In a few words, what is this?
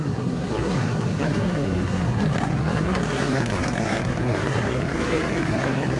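motorcycle engines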